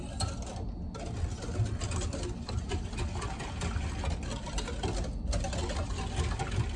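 Metal wire whisk stirring a liquid ice cream base in a glass bowl: a fast, faint run of clicking and scraping as the wires knock against the glass, with short breaks about a second in and again near five and a half seconds, then dying away just before the end.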